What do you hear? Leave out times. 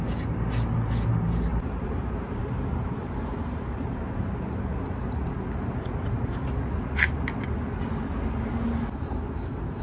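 Scattered clicks and scrapes of a drill bit sharpener's metal-and-plastic bit chuck and collet being worked loose and handled by hand.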